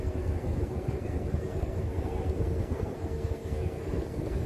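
Drift-ice sightseeing boat under way through sea ice: its engine and hull give a steady low rumble with a faint steady hum over it.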